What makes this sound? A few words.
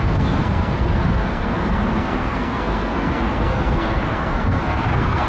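outdoor ambience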